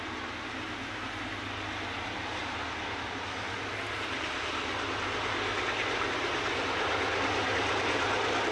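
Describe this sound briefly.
Ex-Burlington Northern GE diesel locomotives hauling a loaded ore train.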